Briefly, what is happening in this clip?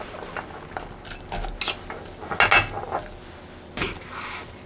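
Kitchen sounds at a rice cooker's inner pot: a metal measuring spoon stirring wet rice.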